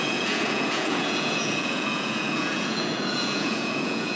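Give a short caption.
R160A-2 subway train pulling out and running away down the tunnel: a rumble of wheels on rail that slowly fades.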